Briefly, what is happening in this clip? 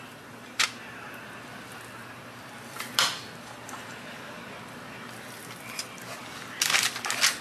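Red plastic burger press being handled: sharp plastic clacks and knocks as its lid and press parts are opened, lifted and set down on the counter.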